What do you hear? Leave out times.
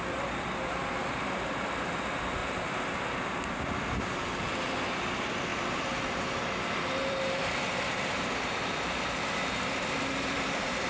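Heavy diesel construction machinery running steadily on a building site, with a few short knocks.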